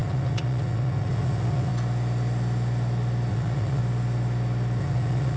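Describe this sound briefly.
Microwave oven running on a heating cycle with two eggs inside, a steady electrical hum.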